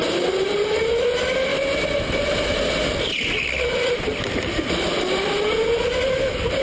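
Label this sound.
go-kart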